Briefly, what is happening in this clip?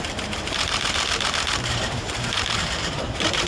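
Many still-camera shutters clicking in rapid bursts from a pack of press photographers, a dense overlapping clatter that comes in several waves.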